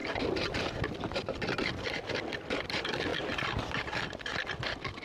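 Small metal-tined clam rake scraping through wet beach gravel and stones in quick, repeated strokes while digging for steamer clams, with stones clicking and rattling against the tines.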